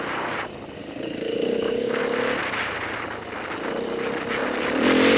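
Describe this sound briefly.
Enduro motorcycle engine ridden hard, its revs rising and falling again and again as the throttle is worked, over a steady rush of noise.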